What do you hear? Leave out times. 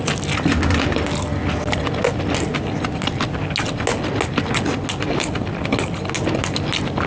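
A person chewing and biting a mouthful of food close to the microphone, with frequent sharp, irregular crunchy clicks.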